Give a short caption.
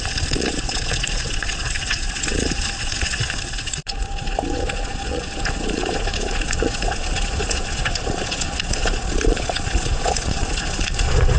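Underwater ambience over a coral reef: a steady muffled water hiss speckled with many small clicks and crackles.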